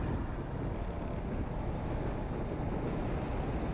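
Steady wind rush and running noise from a Royal Enfield Hunter 350 motorcycle cruising at expressway speed, heard from the moving bike.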